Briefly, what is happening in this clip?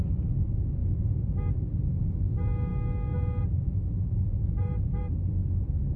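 Steady low road and engine rumble inside a moving vehicle's cabin, with a vehicle horn honking in a string of toots.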